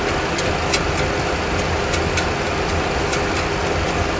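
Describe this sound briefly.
Steady engine-like drone of a Boeing 737 Classic full flight simulator cockpit, with scattered light clicks as the heading selector knob on the mode control panel is turned by hand.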